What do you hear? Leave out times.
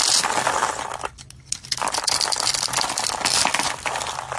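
A thin blade cutting into dry bar soap.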